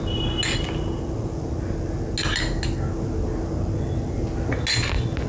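Metal spoon clinking quietly against a small glass bowl while scooping out semolina: a few short clinks, in three spells about two seconds apart.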